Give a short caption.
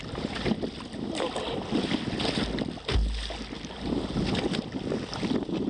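Wind buffeting the microphone on a sea kayak's bow, with choppy waves splashing against the hull in rough water.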